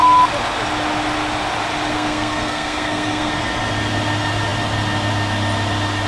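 Gas-station coin-operated air compressor running with a steady hum while a tyre is filled from its hose; a deeper hum comes in about four seconds in. A single short beep sounds just after the start.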